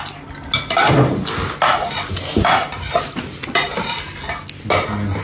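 Metal spoons clinking and scraping against plates and serving dishes, with a sharp clink about every second.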